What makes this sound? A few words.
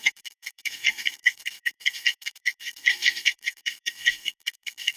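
timer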